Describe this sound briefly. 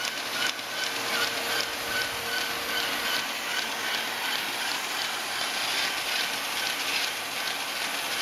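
Faltex 712-236 paper folding machine running with a loud, steady mechanical whir.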